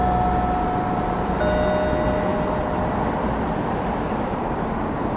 Marunouchi, Chiyoda-ku, Tōkyō-to, Japan - The chiming speaker at the exit of the Tokyo International Forum
Walking home we espied the most amazing building and went to check it out; very vast and boat-like it has an enormous lobby that seems to be open very late and something of a grand, sheltered thoroughfare. A speaker by one of the exits plays this rather calming yet inexplicable chiming sound, so I listened for a while enjoying the continuity of its recorded bell sounds with the ebb and flow of traffic on the road.